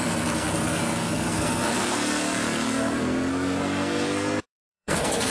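Fox-body Ford Mustang drag car's engine running at a steady note, then rising in pitch about one and a half seconds in as it accelerates down the strip. The sound cuts off suddenly near the end, and a different engine sound starts half a second later.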